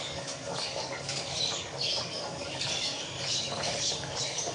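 Chickpea stock at a rolling boil in a metal pot: dense, irregular bubbling and popping.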